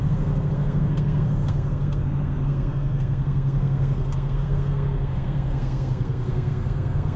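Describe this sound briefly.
Semi truck's diesel engine running at a low, steady speed, heard from inside the cab as the truck moves slowly.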